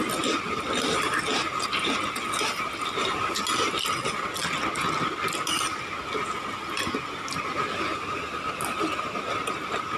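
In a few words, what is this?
spoon and bowl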